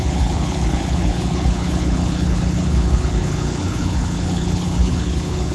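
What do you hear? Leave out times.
An engine running steadily at idle: an even hum with a constant low tone and rumble.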